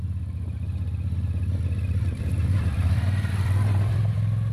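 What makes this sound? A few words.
motorcycle engine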